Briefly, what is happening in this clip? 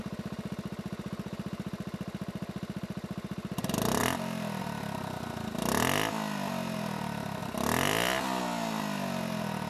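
Honda Super Cub C65's small single-cylinder OHC four-stroke engine idling steadily.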